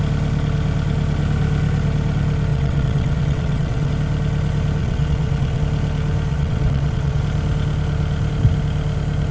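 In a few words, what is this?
tractor engine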